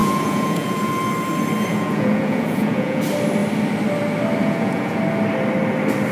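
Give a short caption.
Automatic car wash running: water spraying and cloth curtain strips brushing over the car, with a steady machinery hum.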